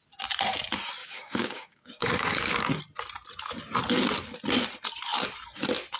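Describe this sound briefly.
Hard ice being bitten and chewed close to the microphone.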